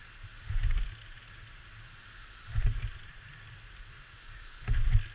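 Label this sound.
motorcycle engine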